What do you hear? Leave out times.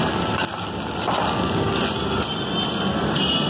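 A wooden spatula stirring a thick vegetable stir fry in a metal pot, with irregular light knocks and scrapes against the pot's sides.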